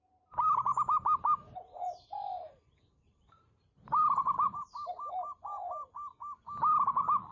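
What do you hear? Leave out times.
Zebra dove (perkutut) singing.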